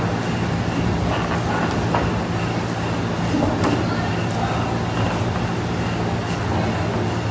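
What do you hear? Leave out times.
Boxing gloves landing punches, with feet shuffling on the ring canvas, as scattered irregular smacks over a steady low hum.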